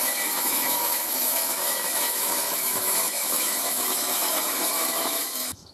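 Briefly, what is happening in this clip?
Power saw running steadily as it rips lengthwise through a long PVC cladding board, a continuous rasping cut with a steady motor tone.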